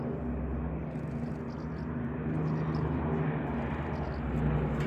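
Rolls-Royce Merlin piston engines of a Lancaster bomber and a Hurricane fighter flying over together: a steady low engine drone that grows louder near the end as the aircraft come closer.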